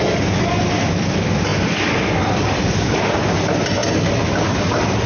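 Commercial kitchen gas burner running on a high flame, a steady rushing noise, with chopped garlic and onion sizzling in ghee in a steel pan.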